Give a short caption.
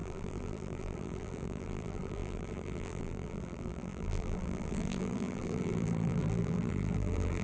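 NefAZ 5299 city bus heard from inside the cabin, idling at a standstill with a steady hum.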